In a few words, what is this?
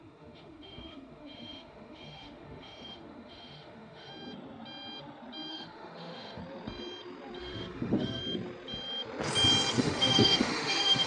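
reversing alarm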